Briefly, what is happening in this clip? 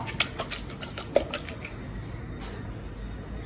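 Wooden saag masher (ghotna) churning cooked mustard greens and millet flour in a pressure cooker: irregular soft knocks and clicks of wood against the metal pot.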